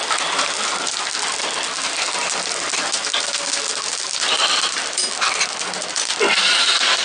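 Glowing embers crackling and popping irregularly, with a bird calling in the background near the end.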